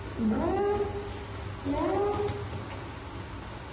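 Two short calls from a baby macaque, about a second and a half apart. Each slides up in pitch and then holds briefly, a meow-like coo.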